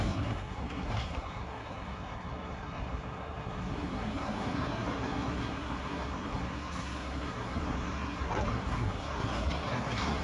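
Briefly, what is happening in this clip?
Mack LR garbage truck running close by.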